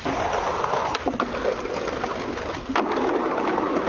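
Skateboard wheels rolling over a wooden deck, a steady rolling rumble that starts about a third of half a second in. A few sharp clacks of the board cut through it, the loudest about two and a half seconds in.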